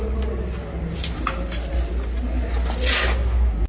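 Dry baobab fruit pulp and woody shell pieces being handled and scraped on a plastic tray: light rustling with a few small clicks, and one louder scraping rustle about three seconds in.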